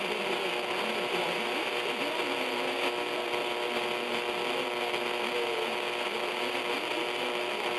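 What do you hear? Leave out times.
Distant AM station on 1260 kHz heard through a mini stereo system's AM tuner, with the programme faded down under loud, steady static hiss and a buzz of interference tones.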